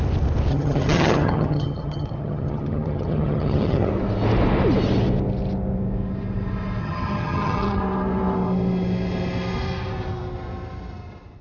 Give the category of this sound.
Soundscapes > Other